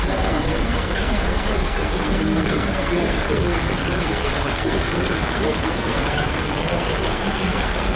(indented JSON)
{
  "title": "Jardim da Estrela",
  "description": "A recording made during a concert day in this park.",
  "latitude": "38.72",
  "longitude": "-9.16",
  "altitude": "85",
  "timezone": "Europe/London"
}